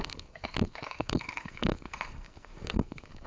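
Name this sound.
footsteps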